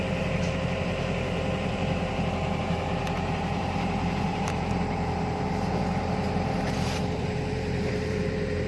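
Hitachi hydraulic excavator's diesel engine running steadily at idle, an even hum with a constant tone over it.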